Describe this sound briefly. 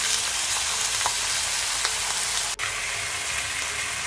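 Slices of raw beef searing in hot oil in a nonstick frying pan over high heat: a crackling sizzle that starts at once as the first slice goes in and grows louder as more slices are added.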